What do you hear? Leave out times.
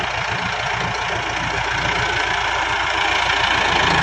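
Tractor diesel engine working under load as its front blade pushes soil. The engine note builds and stays loud.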